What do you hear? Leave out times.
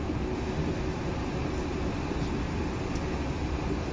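Yurikamome 7300 series rubber-tyred automated train running at speed, heard from inside the front car: a steady low rumble of tyres on the concrete guideway with a constant hum, and a few faint rattling clicks.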